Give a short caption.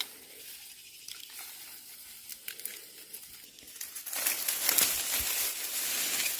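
Rustling and crackling of dry leaves and plant stems as leafy weeds are pulled up by the roots and handled.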